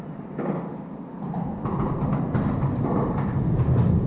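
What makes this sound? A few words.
bridge traffic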